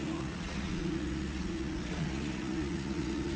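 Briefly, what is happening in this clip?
Automatic Malabar (lachha) paratha machine running: its multi-tier conveyor belts and rollers make a steady mechanical hum with one held tone that pulses slightly.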